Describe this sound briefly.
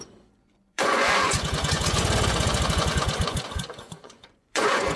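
An engine being cranked over and over but failing to start: a series of false starts, each catching briefly and dying away.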